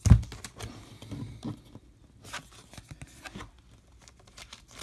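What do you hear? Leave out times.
Cardboard baseball cards being slid, shuffled and flicked against each other in the hands, giving scattered short papery rustles and clicks.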